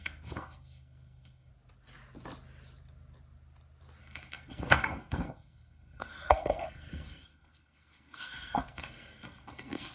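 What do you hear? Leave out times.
Pages of a large art book being turned and handled: paper rustling and crinkling with soft knocks, at irregular intervals. A faint low steady hum runs underneath.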